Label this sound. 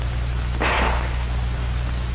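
gunshot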